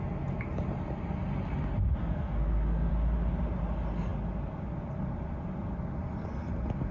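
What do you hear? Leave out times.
Road traffic outside: a steady low rumble of passing vehicles.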